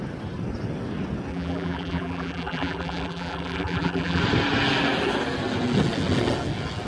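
Giant-scale Extra 330SC radio-controlled aerobatic model plane flying by, its engine and propeller droning steadily, growing louder to a peak about four and a half seconds in and then fading a little as it passes.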